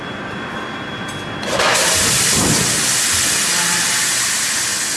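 Steady hum of the drop die forging hammer's machinery, then, about two seconds in, a sudden loud, steady hiss that runs on for over three seconds as the hot billet is set on the die.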